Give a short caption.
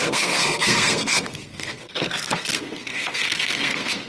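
Sandpaper on a hand sanding block rubbing back and forth along a wooden electric guitar neck during finish sanding.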